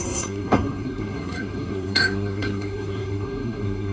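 Bench drill press motor running with a steady low hum, with a few light metallic clinks as stainless-steel parts are handled at the machine.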